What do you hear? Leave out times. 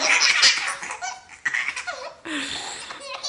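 A nine-month-old baby laughing hard at being tickled, in two long bouts of giggling with a short pause between them.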